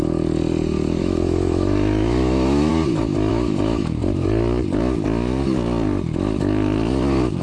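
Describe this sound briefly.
Daytona 190 four-valve single-cylinder pit bike engine being ridden, its pitch rising and falling as the rider works the throttle and gears.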